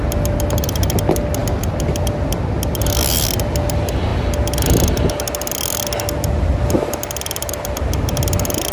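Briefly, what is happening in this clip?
Spinning fishing reel clicking rapidly and steadily as line is worked against a hooked catfish snagged in submerged trees, over a low rumble.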